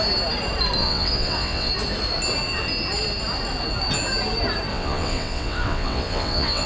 tokyo, asakusa, stores, wind bells
a large scale of small stores leading to the asakusa temple - a t one store an ensemble of wind bells
international city scapes - social ambiences and topographic field recordings
28 July 2010, 07:38